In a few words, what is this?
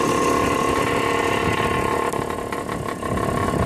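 motorcycle engine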